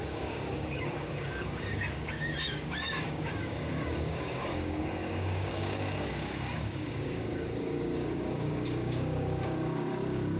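Pet blower dryer running steadily with a loud, even fan noise. A few short high cries come through it about one and a half to three seconds in, and the dryer's hiss drops away just before the end.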